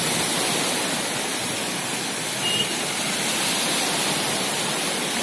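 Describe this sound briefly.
Heavy rain pouring steadily onto a flooded street, an even, loud hiss.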